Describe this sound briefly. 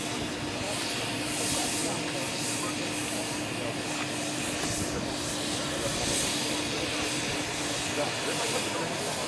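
Steady aircraft engine noise, a continuous rush with a constant hum, with indistinct voices of people nearby.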